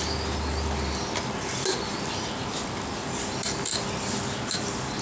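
Sharp metallic clicks of a compact aluminium camera tripod as its legs and clamps are handled to change its height, four in all: one loud click about one and a half seconds in, then three more close together near the end.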